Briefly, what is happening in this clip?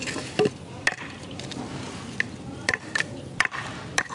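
Machete chopping and trimming thin bamboo sticks.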